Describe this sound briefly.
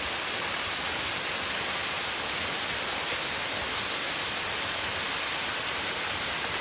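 A waterfall with a 16-metre drop, water falling down a rock face in a steady, unbroken rush with a strong hiss.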